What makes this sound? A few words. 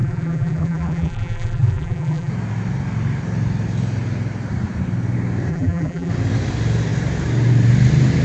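UTV engine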